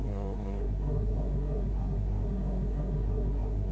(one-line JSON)
{"title": "Utena, Lithuania, electric substatiom", "date": "2015-05-30 15:20:00", "description": "small electric substation in the meadow. the first part of the recording - the ambience around, the second part - a close-up examination of electric field with coil pick-ups.", "latitude": "55.53", "longitude": "25.57", "altitude": "99", "timezone": "Europe/Vilnius"}